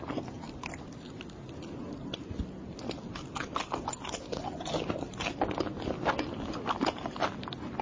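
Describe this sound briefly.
Close-miked mouth sounds of a person biting into and chewing soft mochi ice cream, full of quick wet smacks and clicks.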